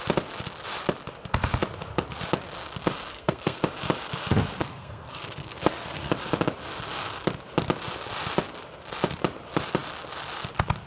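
Aerial fireworks display: a rapid, irregular run of sharp bangs from bursting shells, several a second and often overlapping, over a constant noisy background.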